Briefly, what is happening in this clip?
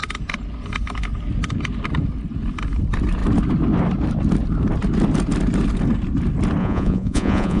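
Calibre Bossnut V2 mountain bike ridden over a dirt trail, heard from a handlebar-mounted camera.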